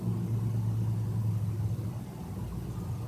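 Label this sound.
vehicle engine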